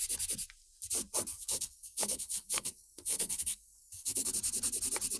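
Rapid, scratchy scribbling strokes of a pen drawing, several strokes a second, in runs broken by short pauses about half a second in and around three and a half seconds in, stopping abruptly near the end.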